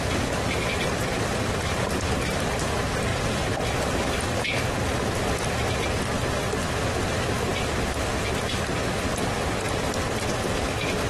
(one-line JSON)
{"title": "Asker, Norway, rain on metal", "date": "2013-08-12 15:15:00", "latitude": "59.87", "longitude": "10.50", "altitude": "26", "timezone": "Europe/Oslo"}